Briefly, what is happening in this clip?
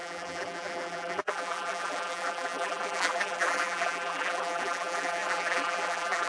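Choppy sea surf washing in and splashing against concrete sea-wall steps: a steady rushing of water.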